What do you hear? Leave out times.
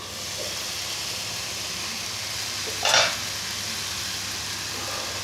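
Chicken in onion, garlic and chilli paste frying in a kadai.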